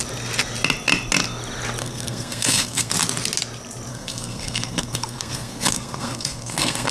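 Fillet knife slicing a bighead carp fillet off the rib cage, with scattered sharp clicks and crackles as the blade cuts over and through the bones.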